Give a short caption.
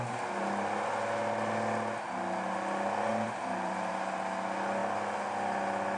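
Diesel shunting locomotive engine running as the locomotive rolls by.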